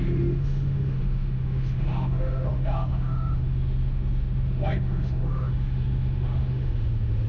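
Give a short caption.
The engine of a 1967 Plymouth Fury III cruising on the road, heard from inside the cabin over steady road noise.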